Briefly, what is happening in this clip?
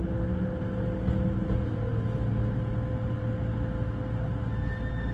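Kintetsu local electric train moving off from a station, heard from the driver's cab.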